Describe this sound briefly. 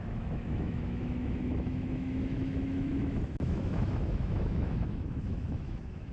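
Motorcycle engine running under way, its pitch rising several times as it pulls, with wind rushing over the microphone.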